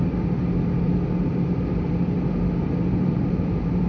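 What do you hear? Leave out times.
Steady in-cabin drone of an Airbus A320-214 in flight, heard from a window seat over the wing: the CFM56 engines and airflow make a constant rushing noise with a strong low hum running through it.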